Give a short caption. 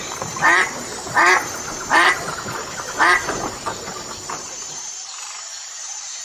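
Mallard duck quacking.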